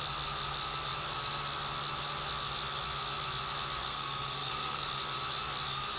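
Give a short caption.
Electric motors and propellers of a multirotor camera drone, heard from the camera on board.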